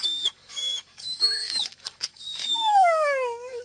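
Dog whining to be let in: a few short high-pitched whines, then about three seconds in a long, loudest whine sliding down in pitch.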